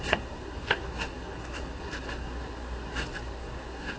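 Shimano TLD 20 lever-drag reel being fitted back together by hand: scattered clicks and light rubbing as the side case and frame are twisted and the handle turned to seat the main gear. A sharp click comes at the start, then a few fainter ticks.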